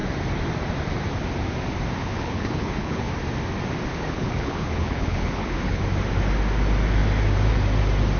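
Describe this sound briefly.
Rocky river rushing over boulders in white-water rapids: a steady, even rush of water.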